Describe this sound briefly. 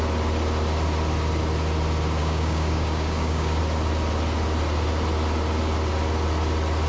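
Cessna 162 Skycatcher heard from inside the cabin in flight: its Continental O-200 four-cylinder engine and propeller running steadily as a deep drone, with air rushing past.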